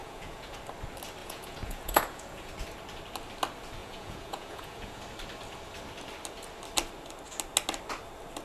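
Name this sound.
repair tools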